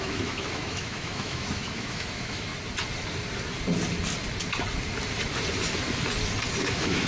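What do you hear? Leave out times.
A man eating noodles in broth with rice: a few short slurps and chewing, with some sharp clicks, over a steady background hiss.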